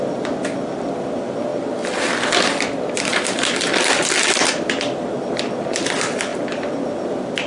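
Plastic bag of shredded cheese crinkling as it is shaken and squeezed. The crinkling comes in dense bursts starting about two seconds in, then thins to scattered crackles.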